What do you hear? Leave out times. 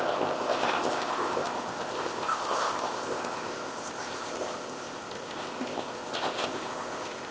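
Steady rush of ocean waves washing at the shore, with a few faint clicks scattered through it.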